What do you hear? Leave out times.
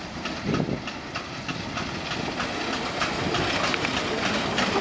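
Narrow-gauge steam tank locomotive No. 778 working past with its train: exhaust and the clatter of wheels and wagons, getting louder as it passes close.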